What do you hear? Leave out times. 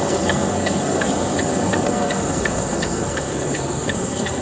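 Steady outdoor insect drone, a constant high-pitched whine.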